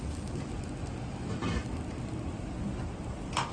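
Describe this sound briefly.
Steady roar of a wok burner in a commercial kitchen, with a few short bursts of sizzling and about five sharp knocks scattered through.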